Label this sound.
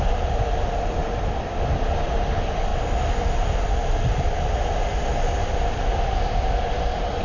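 bicycle wind noise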